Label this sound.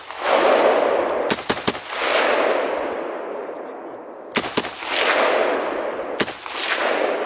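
rifle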